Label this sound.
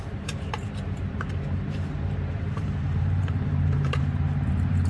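vehicle engine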